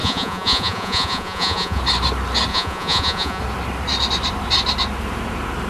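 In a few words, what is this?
animal call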